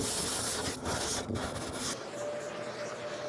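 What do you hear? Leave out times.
Hand sanding an oak cabinet door with 220-grit paper in a sanding block: irregular back-and-forth rasping strokes, knocking back dried pore filler and scuffing the old finish.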